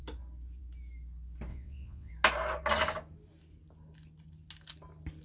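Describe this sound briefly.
Pomegranate half being knocked on its skin side with a kitchen utensil to shake the seeds out onto a plate.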